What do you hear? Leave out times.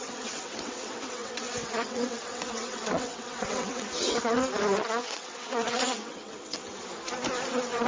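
Honeybees from an open hive buzzing steadily, with single bees swooping close now and then, so the pitch rises and falls. A few sharp knocks from the frames being handled.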